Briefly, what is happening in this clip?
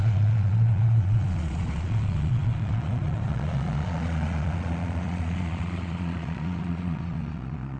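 Road traffic passing.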